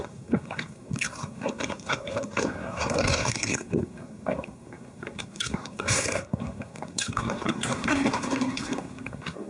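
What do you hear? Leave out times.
A person chewing and biting food close to the microphone, with many irregular sharp clicks and crunches.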